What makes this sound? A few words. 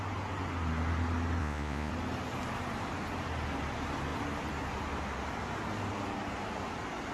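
road traffic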